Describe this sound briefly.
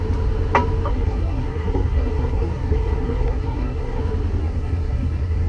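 Off-road vehicle's engine idling steadily with a low, even rumble.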